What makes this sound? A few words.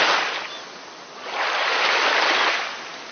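ocean waves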